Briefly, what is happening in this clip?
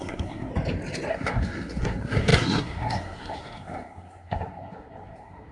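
Dump truck rolling over down an embankment.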